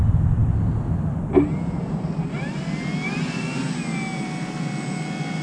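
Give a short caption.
Electric brushless motor of a Nexa Tiger Moth RC biplane spinning its propeller.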